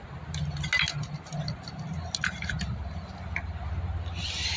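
Sharp little clicks and knocks as a fuel injector in a 2010 Mazda 6 engine is rocked loose by hand from its bore, the loudest about a second in. A steady hiss starts near the end.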